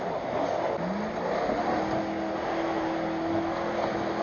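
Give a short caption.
Off-road 4x4 engines revving under load as the vehicles drive through deep mud, the engine pitch rising and falling.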